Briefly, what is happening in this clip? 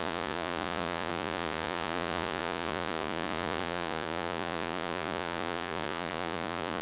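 A mountain stream in flash flood, its torrent giving a loud, steady rush of water.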